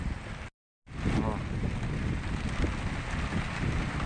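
Heavy rain and wind, with wind rumbling on the microphone; the sound drops out for a moment about a second in, then resumes.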